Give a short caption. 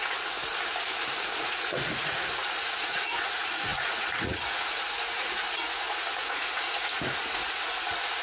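Plantain slices deep-frying in hot oil, a steady sizzle with small pops.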